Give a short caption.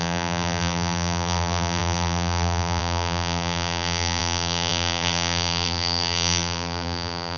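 Norfolk Southern freight train rolling by with a steady low rumble.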